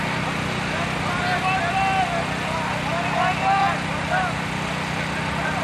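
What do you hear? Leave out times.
Indistinct voices of people talking across the field, too far away to make out words, over a steady low hum.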